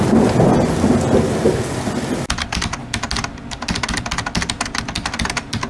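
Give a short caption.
An uneven low rumbling noise.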